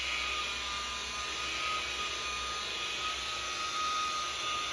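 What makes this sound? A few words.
rotary polisher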